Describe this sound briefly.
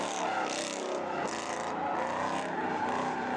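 A car doing donuts: its engine revving hard while the tires squeal and skid without a break on the asphalt.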